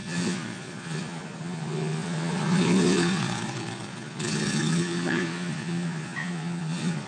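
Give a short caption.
Honda ATC70 three-wheeler's small four-stroke single-cylinder engine revving up and down as it is ridden.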